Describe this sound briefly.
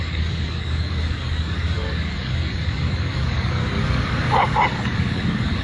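Two female street dogs squaring off in a fight.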